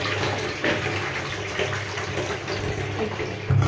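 Steady rushing hiss over a low hum in a kitchen, with a light knock about a second in and a heavier bump near the end.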